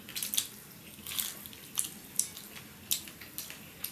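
Close-up eating sounds of rice and curry eaten by hand: short, irregular, moist smacks and squishes from chewing and from fingers mixing rice, a few to the second.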